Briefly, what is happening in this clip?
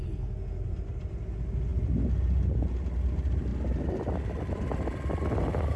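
A motorboat's engine running steadily.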